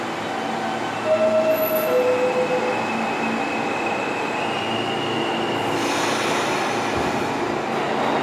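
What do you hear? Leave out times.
R160 subway train at a platform.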